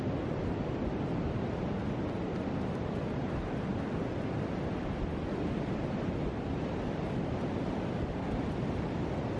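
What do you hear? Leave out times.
Strong onshore wind rushing steadily over the microphone, mixed with ocean surf breaking on the beach.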